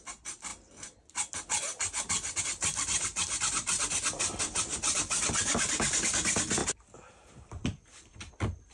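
Hacksaw cutting through white PEX tubing with quick back-and-forth rasping strokes, a few light starting strokes and then a fast steady run. It stops abruptly about six and a half seconds in, followed by a couple of single knocks.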